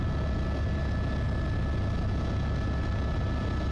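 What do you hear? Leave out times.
Helicopter in flight heard from inside its cabin: a loud, steady rotor and engine din with a steady high-pitched whine over it.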